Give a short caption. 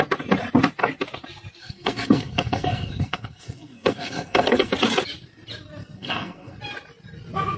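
Raw goat tripe being handled and cleaned: wet squelching and slapping as pieces are pulled apart and moved, and a knife scraping against the tripe on a wooden board. The sounds are irregular.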